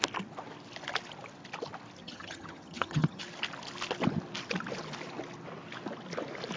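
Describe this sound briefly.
Footsteps sloshing through shallow floodwater, a run of irregular splashes and sloshes.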